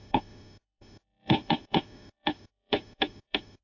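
Stylus tip tapping and clicking on a tablet's glass screen while handwriting: about nine sharp, irregular taps.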